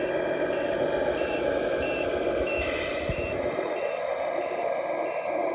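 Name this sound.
RC truck sound unit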